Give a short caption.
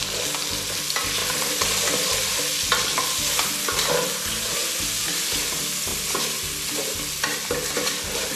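Wooden spatula stirring and knocking chicken pieces and lemongrass around in an aluminium pot, with irregular scrapes and clicks against the pot. Underneath runs a steady hiss of the chicken cooking over the gas flame.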